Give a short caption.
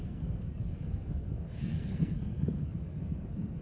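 Low rumble of wind buffeting the microphone.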